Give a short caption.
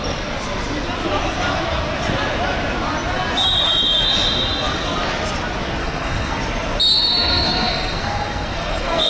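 Short, shrill blasts of referees' whistles from the surrounding wrestling mats, about eight of them spread through the stretch. Under them runs a steady din of spectators' chatter and shouted calls.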